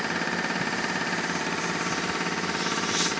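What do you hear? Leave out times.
Bulldozer's turbocharged diesel engine running steadily, heard close up in the engine bay.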